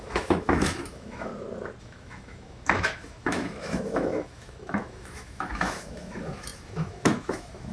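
A hungry Russian Blue cat meowing several times, mixed with a few short knocks of steps on a wooden floor.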